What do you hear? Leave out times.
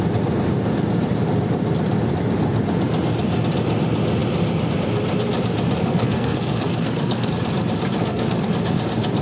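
Small rice harvester running steadily under load as it cuts standing rice, its engine noise mixed with a fast, continuous clatter from the cutting and reel mechanism.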